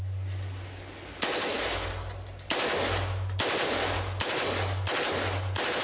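Modified AR-15 rifle firing on full automatic in rapid bursts. A first long burst of about two seconds is followed by a string of shorter bursts about a second each, back to back.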